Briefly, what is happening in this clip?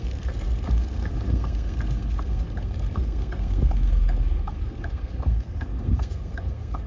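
Heavy rain drumming on a vehicle's roof and windshield, heard from inside the cab.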